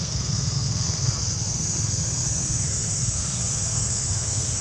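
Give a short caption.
Steady forest ambience: a constant high-pitched insect drone over a low, even rumble, with no distinct events.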